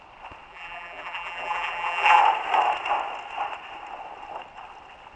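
Small light aircraft on its landing rollout on a grass runway, its engine noise swelling as it nears, loudest a little past one and a half seconds in, then fading, mixed with wind noise on the microphone.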